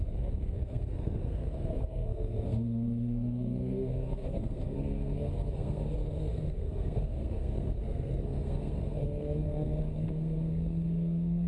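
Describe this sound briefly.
Sports car engine driven hard, heard from the open cockpit under heavy wind buffeting.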